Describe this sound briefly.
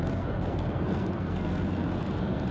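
Steady low rumble of a running vehicle with a constant low hum, loud and even throughout.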